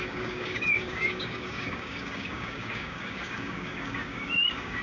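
Birds chirping in short calls, a couple about a second in and the loudest near the end, over a steady low running hum from HO-scale model steam locomotives rolling along the track.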